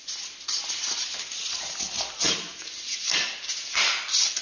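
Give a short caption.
Thin clear plastic disposable gloves crinkling and rustling as they are worked onto the hands.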